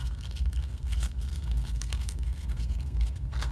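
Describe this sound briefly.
Origami paper crinkling and rustling between the fingers as it is creased and pressed into folds: many scattered short crackles.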